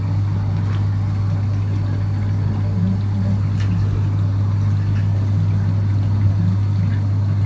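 Reef aquarium equipment running: a steady low hum of pumps with faint circulating water. A few small ticks stand out.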